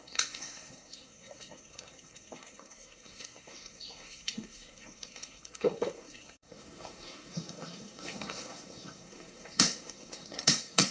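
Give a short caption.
A pot of thick champorado bubbling while a spoon stirs it, with several sharp clinks of the spoon against the pot.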